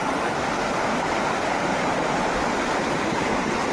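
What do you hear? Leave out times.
Shallow forest stream rushing over rocks in a steady wash of water noise.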